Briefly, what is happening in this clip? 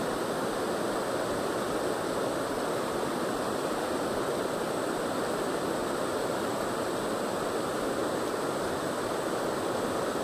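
Shallow rocky river flowing over stones in a riffle: a steady rush of water, with a few small ticks late on.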